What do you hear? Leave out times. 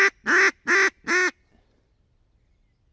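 Live decoy hen duck on the water quacking to lure drakes.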